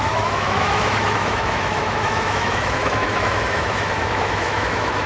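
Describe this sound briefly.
Cat 953D track loader's diesel engine running hard while the machine works.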